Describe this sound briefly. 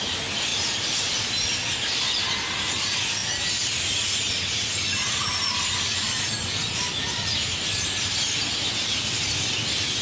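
A large flock of birds calling nonstop in a tree: a dense, noisy chorus of many overlapping high-pitched chirps and squeaks.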